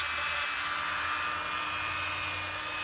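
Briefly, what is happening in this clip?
Dremel rotary tool running at high speed, grinding down cured epoxy build-up with a steady high-pitched whine and rasp.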